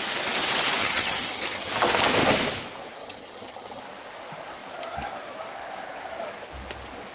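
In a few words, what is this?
water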